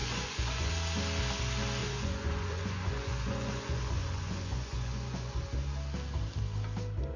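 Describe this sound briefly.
Beef tendon, onion and carrot sizzling as they are stir-fried in oil in a nonstick pot, a wooden spatula clicking now and then against the pan.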